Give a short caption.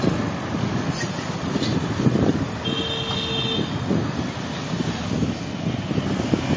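Road traffic noise: vehicle engines and tyres running continuously.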